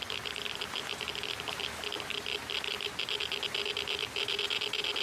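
Geiger counter clicking rapidly and irregularly, the clicks growing denser and louder: a rising count, the sign of radiation well above normal background.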